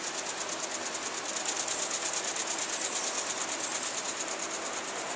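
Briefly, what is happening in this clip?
Split-flap departure board clattering as its many flaps flip over in a fast, steady, dense rattle of clicks while the board updates.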